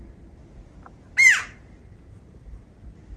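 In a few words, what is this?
bird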